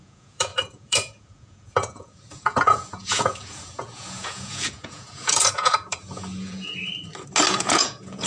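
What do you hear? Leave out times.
Steel pipe used as a drift to drive a ball bearing onto a Honda Beat crankshaft.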